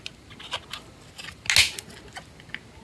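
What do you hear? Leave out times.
Irregular sharp clicks and taps of small hard plastic parts being handled while working on an Acer Iconia B1-723 tablet.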